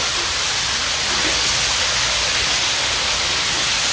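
Steady rushing of water from a courtyard waterfall feature.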